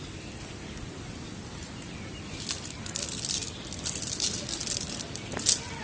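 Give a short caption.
A cast net being handled by hand.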